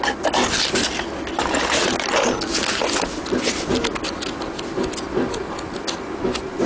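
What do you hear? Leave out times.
Handling noise: irregular clicks, clacks and rustles as small sewing machine accessories, a cardboard accessory box and papers are picked up and moved about on a tabletop, over a faint steady hum.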